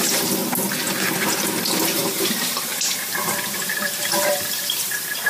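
Water from the kitchen tap running into a pan of drained spaghetti, rinsing off starch. It tapers off over the second half, with a few light clicks.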